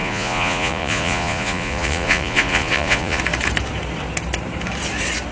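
Paper origami claws worn on the fingertips clicking and tapping lightly as the hands move: a quick run of about a dozen light clicks over a second and a half, over a faint steady hum.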